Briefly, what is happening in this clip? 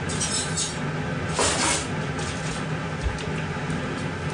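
Steady machine hum in a kitchen.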